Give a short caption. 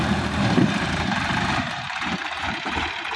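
Sonalika DI-50 RX tractor's diesel engine running steadily and growing louder as the tractor comes close.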